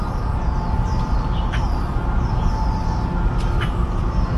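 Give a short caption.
Outdoor park ambience: birds chirping in short repeated calls over a steady low rumble.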